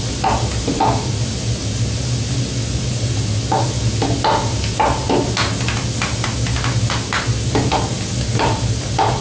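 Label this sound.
griddle sizzle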